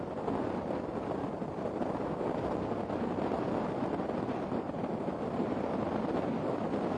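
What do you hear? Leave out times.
Steady wind noise buffeting the microphone, an even rushing with no breaks.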